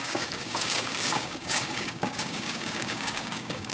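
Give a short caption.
Wrapping paper crinkling and rustling as it is folded and pressed around shoe boxes, in irregular crackles with a louder crackle late on.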